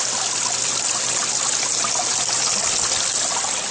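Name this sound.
flowing water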